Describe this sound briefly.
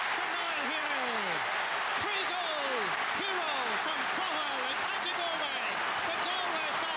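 A large stadium crowd cheering and applauding a hurling goal, many voices yelling over a steady roar.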